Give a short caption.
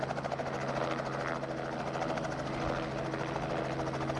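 A Robinson light helicopter hovering low just above the ground.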